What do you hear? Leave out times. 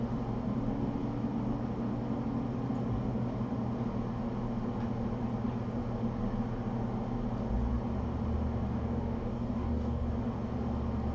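Steady low hum of a portable air conditioner running.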